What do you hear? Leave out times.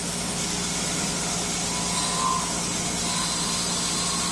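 Automatic wood-handle turning and boring lathe running steadily.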